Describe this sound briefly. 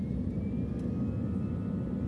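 Airbus A320's jet engines and cabin noise heard from inside the cabin while the plane moves on the ground: a steady, loud low rumble with a faint whine that rises slightly in pitch.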